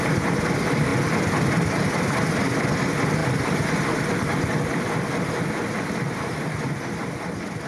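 A steady clattering mechanical noise that fades out over the last few seconds.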